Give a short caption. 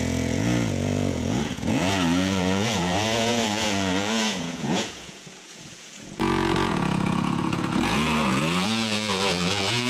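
Enduro dirt bike engines revving up and down over and over, the pitch rising and falling with the throttle, with a few abrupt changes where the sound cuts from one stretch of riding to another.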